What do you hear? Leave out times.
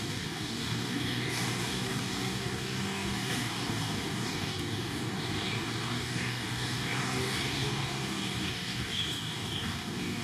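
Steady low hum and noise of a running motor, with a few faint high chirps over it.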